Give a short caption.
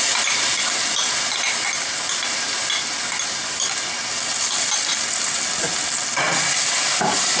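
Ginger-garlic paste sizzling as it fries in hot butter and oil in a stainless steel pan.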